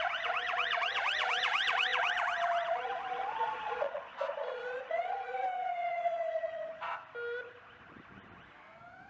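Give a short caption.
Police car sirens: a few short blasts.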